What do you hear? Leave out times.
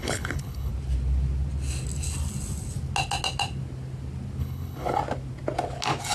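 Scattered clicks and taps of small plastic containers and lids being handled, with a few short rustling stretches as sequins and glitter are sprinkled onto slime in a glass dish.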